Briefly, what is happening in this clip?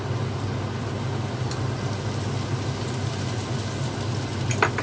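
Potato chunks sizzling in oil in a wok while a spatula stirs them, scraping and clinking against the pan.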